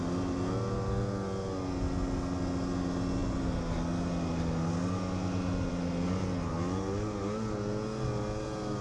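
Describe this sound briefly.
Snowmobile engine running as the sled is ridden, its pitch rising and falling several times with the throttle.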